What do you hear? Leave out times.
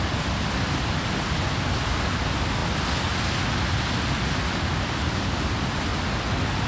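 Water pouring over a weir: a steady, unchanging rush of falling water.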